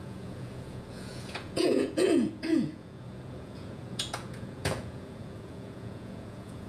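A woman clears her throat in three short bursts, each falling in pitch, followed a couple of seconds later by a few small sharp plastic clicks as the cap of a foam cleanser tube is opened.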